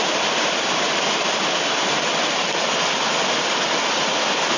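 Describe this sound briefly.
Rocky stream running steadily over small cascades, an even rushing and babbling of water.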